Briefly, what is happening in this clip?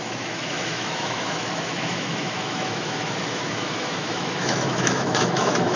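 Car wash running: a noisy rush of water jets and machinery that slowly grows louder.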